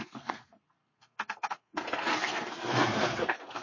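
Loud rustling and handling noise as things are moved about close to the microphone, in two spells with a short pause and a few sharp clicks between them.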